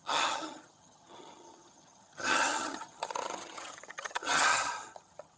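Heavy, labored breathing of a wounded man: three loud gasping breaths about two seconds apart, with a run of light clicks between the second and third.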